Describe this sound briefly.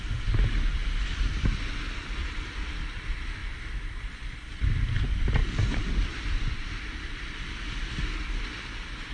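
Whitewater rapids rushing loudly around a kayak, heard from on the boat, with wind and spray buffeting the microphone in surging low rumbles and an occasional sharp knock.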